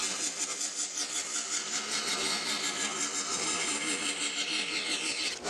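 Scroll saw running, its fine reciprocating blade cutting through a thin wooden panel with a steady, fast, even pulsing; the sound dips briefly near the end.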